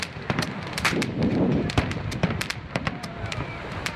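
Aerial firework shells bursting overhead: a rapid, irregular series of sharp bangs and cracks, loud and echoing.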